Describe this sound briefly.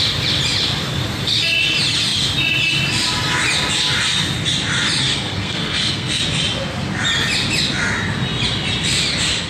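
Birds chirping and squawking, many short calls overlapping throughout, over a low steady background rumble.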